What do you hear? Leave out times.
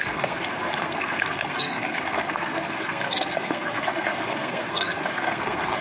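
Water trickling and splashing steadily, like a small stream.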